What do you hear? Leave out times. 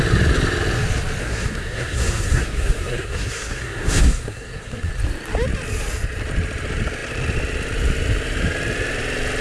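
Yamaha Ténéré 700's parallel-twin engine running as the bike is ridden along a dirt track, the engine note rising and falling with the throttle.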